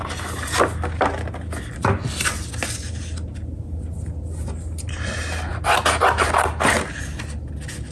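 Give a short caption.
Small craft scissors snipping through a sheet of patterned scrapbook paper in a run of short cuts, with the paper rustling and sliding on the cutting mat.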